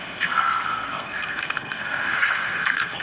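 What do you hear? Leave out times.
Irregular rustling and scraping noises in a string of short bursts of uneven loudness.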